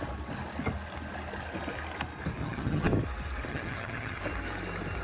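Water washing along the hull of a fishing kayak under way, driven by a bow-mounted electric trolling motor, over a steady low rumble, with a brief louder swell about two and a half seconds in.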